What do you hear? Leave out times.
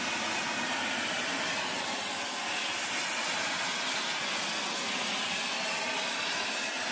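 Two flux-cored welding arcs burning at once as a steel repair sleeve is welded onto a pipeline: a steady, loud hiss.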